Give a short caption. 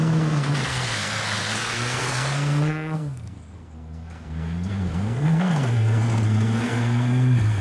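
Rally cars passing one after another on a muddy dirt stage, their engines revving up and dropping back through gear changes and lifts.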